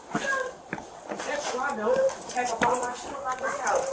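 A dog whimpering and yipping in short, high calls, with one sharp rising whine about a second in, among indistinct voices.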